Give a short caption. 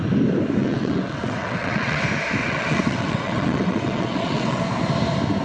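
Boeing 737-900's twin CFM56-7B turbofan engines at taxi power.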